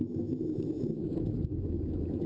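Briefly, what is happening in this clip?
Steady, muffled low rumble of underwater sound picked up through a camera's waterproof housing on a scuba dive.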